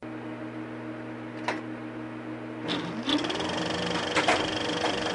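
A small motorized machine starts with a few sharp clicks and its motor winds up about three seconds in. It then runs with a fast, steady mechanical clatter.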